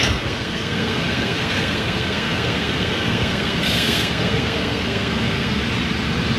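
A bus heard from inside the cabin while it drives along its busway: steady engine and road noise with a faint whine, and a brief hiss about three and a half seconds in.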